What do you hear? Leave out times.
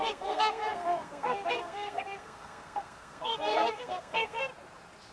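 A flock of swans calling, many birds at once.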